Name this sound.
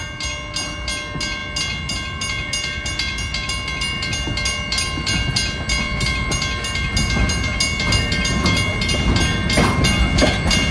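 train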